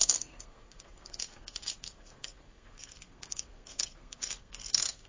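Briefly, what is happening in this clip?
Small brush working grease onto the internal ring gear of a cordless drill's planetary gearbox.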